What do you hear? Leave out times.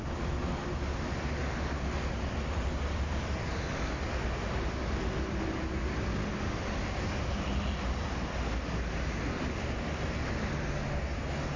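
Steady, loud rumble of heavy road traffic, even throughout, with faint tones of passing vehicles drifting up and down in it.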